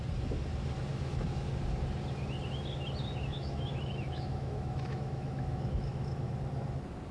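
A steady engine hum, with a songbird twittering a quick run of chirps from about two and a half to four and a half seconds in. The hum drops away about seven seconds in.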